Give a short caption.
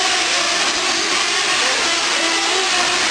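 Several 1/8-scale nitro RC truggies racing together. Their small two-stroke glow-fuel engines rev up and down in overlapping whines that rise and fall without a break.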